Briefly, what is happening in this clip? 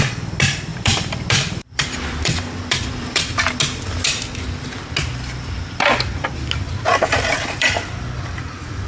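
Machete chopping and splitting bamboo.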